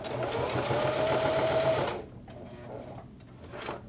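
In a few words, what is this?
sewing machine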